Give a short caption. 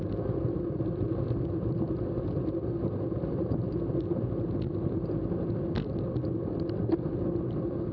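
Steady rumble of wind and tyre noise on a camera mounted on a road bicycle riding at speed in a racing bunch, with many small clicks and rattles over the road surface.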